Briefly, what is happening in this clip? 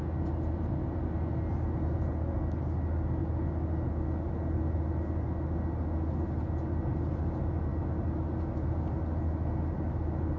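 Steady cabin noise of a jet airliner climbing after take-off, heard inside the cabin: a constant low engine drone and rushing airflow, with a faint steady high whine.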